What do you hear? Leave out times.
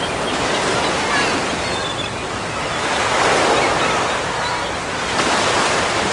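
Ocean surf washing onto a beach.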